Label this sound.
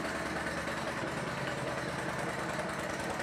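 motorcycle engine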